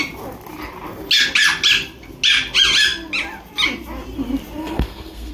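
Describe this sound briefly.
Young chihuahua and toy poodle puppies yipping in short, high-pitched bursts as they play, in three clusters.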